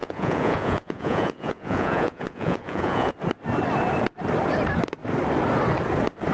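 Aerial fireworks shells bursting in quick, irregular succession, sharp bangs about one to two a second over a constant dense wash of noise, with faint crowd voices underneath.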